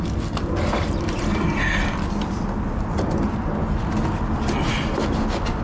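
Small clicks, taps and light scrapes of parts being handled and fitted by hand on top of a V8 engine, over a steady low background rumble.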